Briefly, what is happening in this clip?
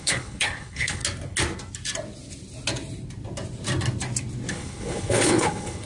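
Needle-nose pliers working a thin wire spring clip off a four-piston brake caliper, a scatter of light metallic clicks and ticks.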